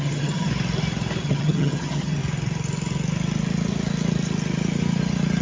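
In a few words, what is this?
vehicle engine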